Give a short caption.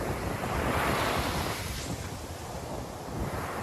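Sea surf breaking and foamy waves washing up and back over the sand at the water's edge, with wind buffeting the microphone.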